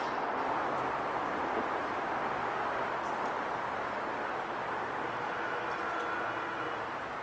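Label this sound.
crossing bell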